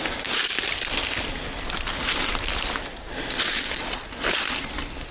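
Footsteps crunching and rustling through dry forest leaf litter, a few uneven steps.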